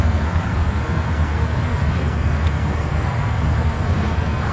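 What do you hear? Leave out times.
Low, steady rumble of a nine-unit light-engine move of CSX diesel locomotives approaching on a curve.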